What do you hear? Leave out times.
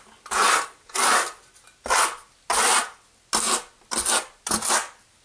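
Steel notched trowel scraping thinset mortar across the back wall of a shower niche, combing ridged lines into it for a glass mosaic tile.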